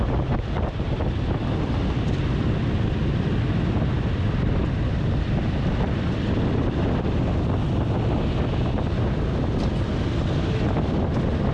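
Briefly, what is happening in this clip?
Steady wind noise buffeting the microphone on a moving motorcycle, mixed with engine and road noise.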